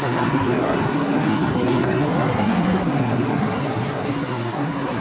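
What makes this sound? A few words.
ferry engine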